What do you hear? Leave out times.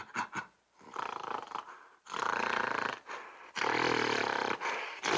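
Gorilla vocalizing.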